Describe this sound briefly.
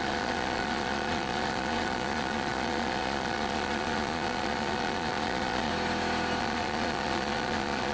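CNC 3020 router's 800 W spindle, at about 20,000 rpm, driving a .093" four-flute end mill that faces off 6061 aluminium round stock: a steady high whine over the continuous noise of the cut.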